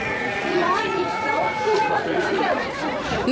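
Voices of people talking, with a few long drawn-out calls.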